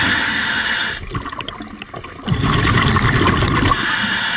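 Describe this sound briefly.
Scuba diver breathing through a regulator underwater.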